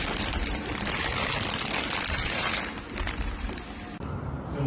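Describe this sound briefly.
A Legrand Galion wall light switch clicking as its wide rocker plate is pressed, about eight sharp clicks, some in quick pairs.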